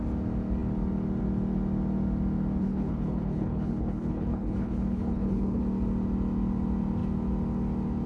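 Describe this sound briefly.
Cabin noise of an Airbus A380's Engine Alliance GP7200 turbofans heard from an upper-deck window seat: a loud, steady engine drone with a low hum.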